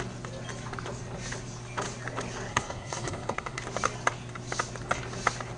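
Pigeons pecking pellet feed from a plastic trough feeder: a quick, irregular run of small clicks and taps.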